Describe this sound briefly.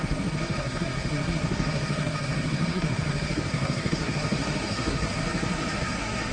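Helicopter in flight heard from inside the cabin: a loud, steady drone of turbine and rotor with a fast low throb and a steady whine on top.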